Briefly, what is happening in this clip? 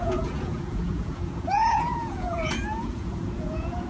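Domestic cat meowing.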